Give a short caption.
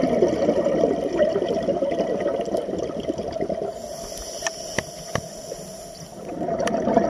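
A scuba diver's breathing heard underwater: a short hiss of inhaling through the regulator.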